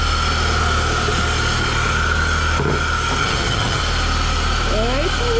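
Car engine idling steadily just after being started, with a newly fitted water pump, alongside a steady high-pitched whine.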